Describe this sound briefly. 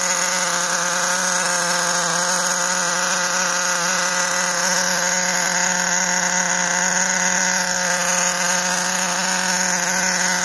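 HPI K4.6 nitro RC engine, its piston sleeve freshly re-pinched, running steadily and evenly at a constant speed with the truck up on a stand. The engine is running well after its three-needle carburettor was tuned.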